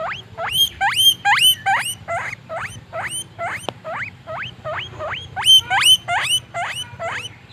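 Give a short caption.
Guinea pig wheeking.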